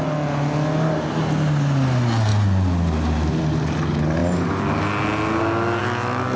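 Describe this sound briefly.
Renault 5 rally car's engine revving hard through the gears, its pitch climbing and dropping again and again as it accelerates and lifts off.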